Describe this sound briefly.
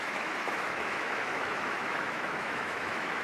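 Audience applauding. After a brief hush.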